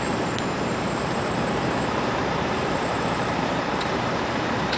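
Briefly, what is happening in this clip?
Road traffic noise: a steady, even wash of vehicle sound with no siren, and a few faint clicks.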